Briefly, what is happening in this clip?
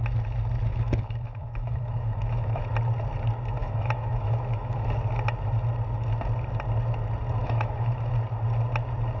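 Steady rumble and rattle of a bicycle rolling along a concrete sidewalk, picked up by a GoPro camera mounted on the handlebars. Scattered sharp knocks mark the tyres crossing the joints in the concrete.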